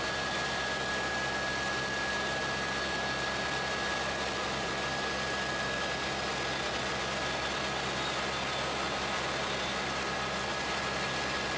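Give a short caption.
Eurocopter AS350B Ecureuil helicopter in cruise flight, heard inside the cabin: its turbine engine and rotors run steadily, a constant high whine over a low drone.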